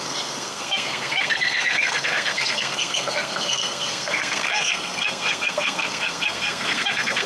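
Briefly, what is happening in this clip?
Black-necked stilt calling.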